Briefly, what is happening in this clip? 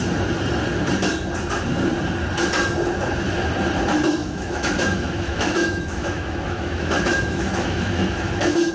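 Passenger train running along the track: a steady rumble with irregular clicks from the wheels over the rails and a faint steady high whine.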